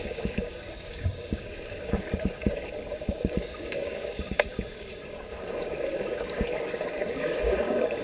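Divers' scuba exhaust bubbles, heard underwater through a camera's waterproof housing: a muffled, steady underwater noise with many short pops and clicks scattered through it.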